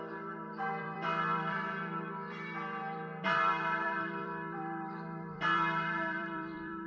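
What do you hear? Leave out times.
Full peal of four church bells tuned e', g', a', c'' dying away.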